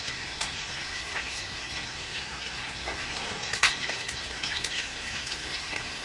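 Chicken frying in hot oil in a pan: a steady crackle with scattered sharp pops, one louder pop about four seconds in.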